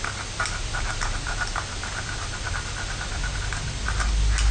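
Small screwdriver scraping the tarnished metal contacts of a Basta bicycle headlight to make them bright again, a quick run of faint scratching strokes. A low rumble builds near the end.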